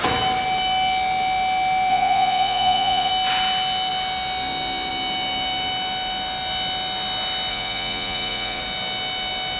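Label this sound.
pallet changer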